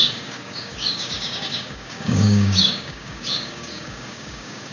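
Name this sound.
bird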